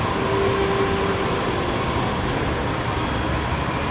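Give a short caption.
Street noise: a steady rumble of moving traffic.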